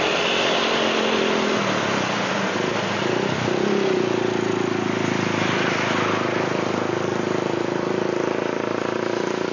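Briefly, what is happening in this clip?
Diesel trucks labouring up a hill as they pass, with motorcycles among them.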